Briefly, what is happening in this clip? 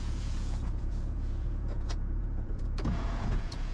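Electric sunroof motor of a 2019 Subaru Forester running, worked from the overhead console switch. It sounds over the low cabin rumble of the car rolling slowly on a rough dirt track, with a few clicks and knocks from the uneven ground.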